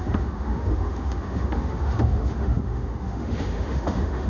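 Narrow-gauge train running along the track, heard from on board: a steady low rumble with scattered clicks and knocks from the running gear.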